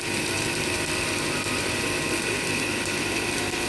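A stuffed paratha cooking on a black iron tawa over a wood fire: a faint steady sizzle with a few soft ticks.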